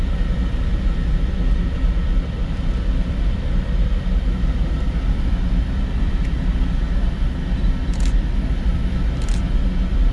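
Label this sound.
steam locomotive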